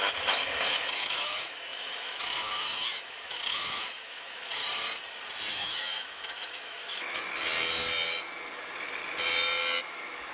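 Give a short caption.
Maktec angle grinder with a cutting disc cutting a disc-plough steel knife blank in short repeated passes.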